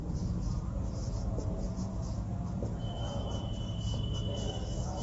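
Whiteboard marker writing on a whiteboard: faint, irregular scratching strokes as numbers are written. A thin steady high tone comes in about halfway through.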